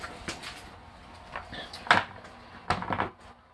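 Handling noise: a few short knocks and a brief clatter, the sharpest about halfway through, as a prop skull is fetched and set down on the top of a box.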